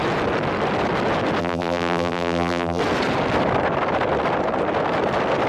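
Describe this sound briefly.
Steady rushing wind noise over the microphone of a camera mounted outside on a moving car's bonnet, blended with the car's road and tyre noise at speed.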